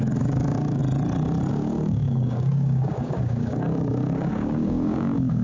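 Sport motorcycle with an aftermarket 'blue head' exhaust running loud while riding, its engine note rising and falling with the throttle.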